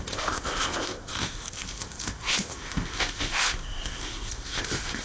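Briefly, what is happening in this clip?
Seal and plastic wrapping of a cardboard box being torn open by hand: an irregular run of crinkling, tearing and crackling clicks.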